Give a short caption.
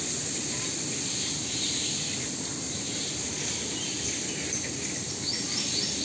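Outdoor ambience.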